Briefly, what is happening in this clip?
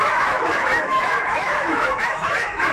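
Many kennelled dogs barking and yapping at once, a dense overlapping chorus that keeps up without a break.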